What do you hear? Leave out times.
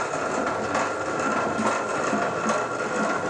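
Traditional windmill running: the wooden gearing and millstones make a fast, continuous clatter with a steady high tone over it.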